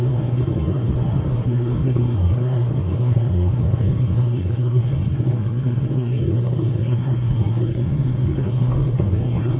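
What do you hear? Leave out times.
Steady low rumble picked up by an outdoor webcam microphone.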